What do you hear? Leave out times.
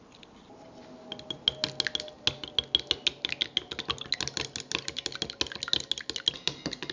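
Kitchen utensils clicking and clinking against dishware. A short row of taps comes first.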